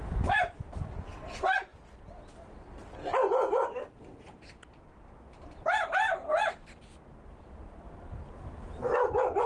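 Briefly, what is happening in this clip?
Caged dogs barking: single barks and quick runs of three to six barks.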